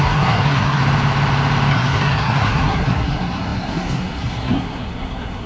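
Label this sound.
truck engine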